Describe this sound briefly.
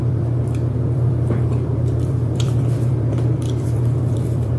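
A person eating broasted fried chicken: scattered short crunches, squishy bites and mouth clicks of biting and chewing, over a steady low hum.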